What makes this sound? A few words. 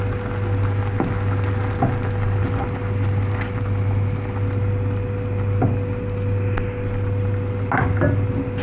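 spoon stirring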